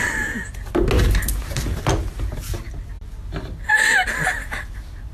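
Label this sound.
leaf blower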